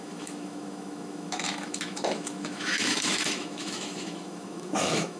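Hands handling plastic objects on a wooden tabletop: short rustles and clatters, the loudest about three seconds in and another near five seconds, over a faint steady hum.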